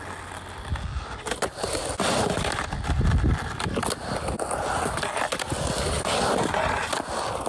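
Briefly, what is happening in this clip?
Skateboard rolling and carving on concrete, with many sharp clacks of wheels and trucks striking the coping.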